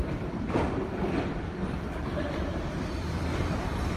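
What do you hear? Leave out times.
A Randen (Keifuku Electric Railroad) single-car electric tram pulls slowly into the platform. Its motor and wheel rumble grows steadily louder as it comes alongside, with a couple of sharp clicks from the wheels on the track.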